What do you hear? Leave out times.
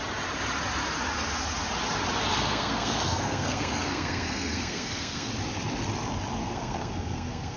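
A motor vehicle passing by.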